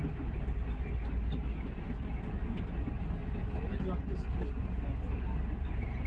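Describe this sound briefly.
Steady low rumble of a Volvo coach's engine and road noise heard from inside the cabin while driving.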